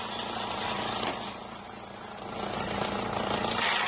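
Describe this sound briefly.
Drum wood chipper running together with a wheel loader's diesel engine.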